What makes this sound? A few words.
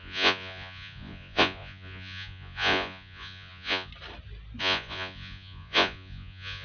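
shovel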